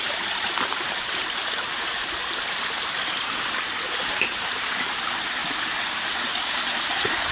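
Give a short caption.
Shallow, clear creek flowing and trickling over and between rocks: a steady rush of water.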